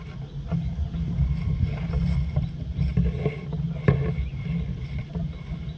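Low, rumbling wind noise on a camera's microphone, with a few light knocks and clicks scattered through it.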